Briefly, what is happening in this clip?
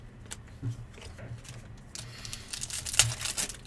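Trading card pack wrapper and cards being handled: a few light clicks.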